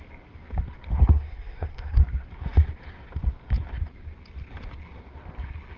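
Wind buffeting an action camera's microphone during a ski descent, over the steady run of skis on packed snow. A cluster of heavy low thumps comes from about a half to four seconds in.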